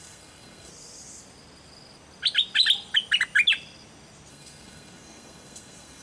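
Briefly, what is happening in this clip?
Caged bulbul singing in short bursts of quick, clear notes.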